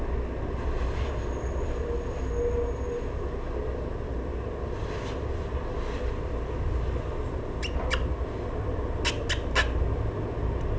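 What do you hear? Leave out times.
Dwarf hamster stirring in wood-shaving bedding.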